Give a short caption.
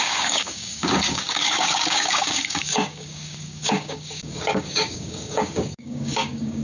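Lemon halves squeezed by hand over a salad in a plastic cooler box: juice dripping among scattered clicks and knocks of handling.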